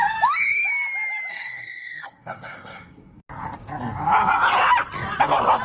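A loud, high scream with a rising start, held for about two seconds and cut off sharply. After a short gap comes a rough, noisy scuffle as a dog and a cat tussle.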